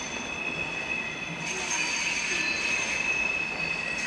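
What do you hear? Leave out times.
A slowly moving passenger train's steel wheels squealing as it rolls through curved track and points. Several high-pitched squeal tones sound at once over a low rumble.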